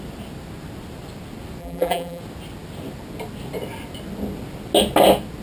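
Badminton racket string being handled at the frame on a stringing machine: a brief rustle about one and a half seconds in, a few faint ticks, then two sharp snaps close together about four and a half seconds in.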